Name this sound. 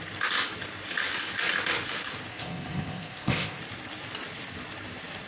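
pan and utensil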